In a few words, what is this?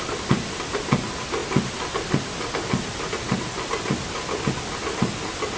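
drum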